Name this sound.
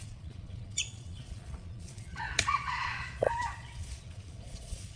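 animal call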